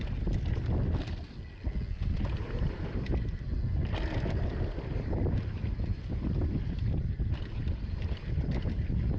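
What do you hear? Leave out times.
Transition TR11 downhill mountain bike ridden fast down a dirt singletrack: wind rushing over the camera microphone and tyres rolling on dirt, with frequent knocks and rattles from the bike as it hits bumps.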